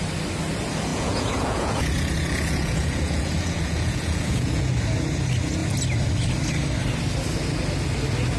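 Road traffic: a motor vehicle's engine running close by, a steady low hum that gets a little louder about two seconds in.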